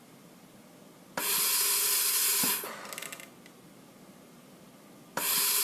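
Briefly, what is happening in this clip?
Bird Mark 8 pneumatic respirator cycling into a test lung.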